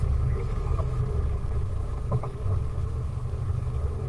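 Nissan Terrano I running at low revs while crawling over a wet, rocky off-road track: a deep, steady rumble, with a couple of faint knocks about halfway through.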